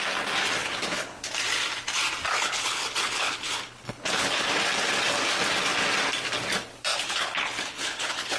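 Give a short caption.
Tortilla chips being handled and spread onto a metal sheet pan: crisp crackling and rustling in several long stretches with short pauses, dotted with light clicks.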